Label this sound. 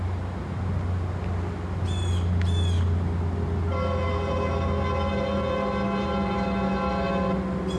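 train horn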